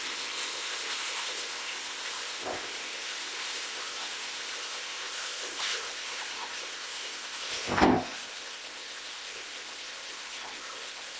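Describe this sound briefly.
Ceramic plates and dishes clinking and clattering as they are handled and stacked at a kitchen sink, over a steady hiss.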